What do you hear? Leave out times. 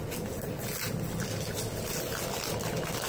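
Fingers opening a small cardboard lipstick box.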